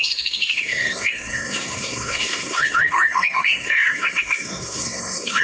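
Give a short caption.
White-rumped shama (murai batu) singing.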